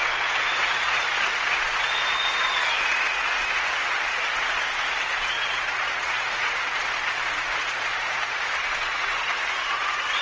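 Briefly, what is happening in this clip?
Steady applause from a crowd.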